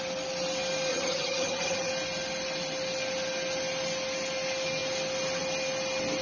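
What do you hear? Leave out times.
WAP GTW10 1400-watt wet/dry vacuum cleaner running steadily at full speed: a constant whine over an even rush of air.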